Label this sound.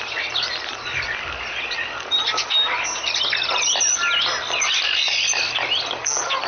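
birds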